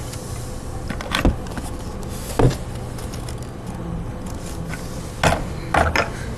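A few sharp knocks and clicks of a plastic gear and a small rubber model-car wheel being picked up and handled close to the microphone, the loudest about two and a half seconds in and three more in quick succession near the end.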